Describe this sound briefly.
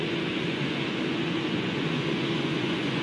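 Twin jet engines of an Allegiant Airbus A320-family airliner running steadily at taxi power: an even rush with a steady low hum.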